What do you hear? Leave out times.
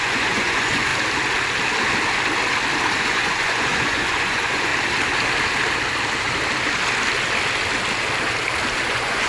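Fast, muddy water flowing down a narrow concrete-lined channel: a steady, even rush of running water that keeps going without a break.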